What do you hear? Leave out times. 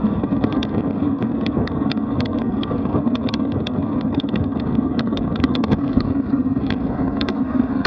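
Wind and road noise on a bicycle-mounted camera's microphone while riding at speed, a steady rumble with frequent small rattling clicks.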